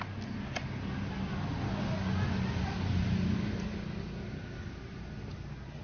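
A passing vehicle's rumble, rising to a peak about three seconds in and then fading away.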